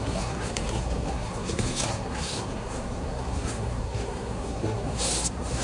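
A paintbrush stroking wet polyurethane paint onto a fiberglass canoe hull, with a few short swishes: two about one and a half seconds in and two more near the end.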